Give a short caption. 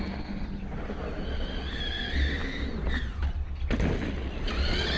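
CYC X1 Pro Gen 4 mid-drive electric motor whining under power on the 72-volt test bike. Its pitch rises as the bike accelerates and falls away again, several times over, above a rumble of riding noise.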